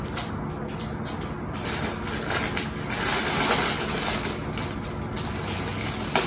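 Clear cellophane gift wrap crinkling faintly as it is gathered and folded by hand around the base of a gift basket.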